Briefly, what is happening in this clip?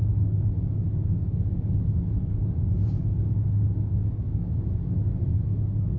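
Steady low drone of a car cruising at highway speed, heard from inside the cabin: engine and tyre road noise with no change in pace.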